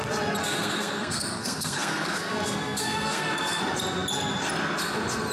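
Basketball game sound: a ball bouncing on the court with many short sharp thuds and brief high squeaks, over a steady crowd hubbub in a large hall.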